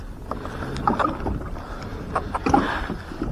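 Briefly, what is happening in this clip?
Sounds of a fishing kayak on the water.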